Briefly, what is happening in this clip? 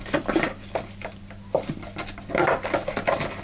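A hand rummaging through paper tags inside a cardboard box: irregular rustling, tapping and clicking of card against card and the box.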